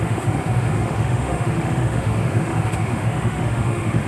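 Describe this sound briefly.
Steady low engine and road rumble of a car driving slowly, heard from inside the cabin.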